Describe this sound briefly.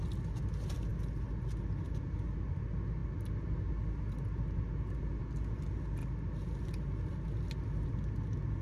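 Steady low rumble of a parked car running, heard from inside the cabin, with scattered short clicks and crunches from someone eating a snack.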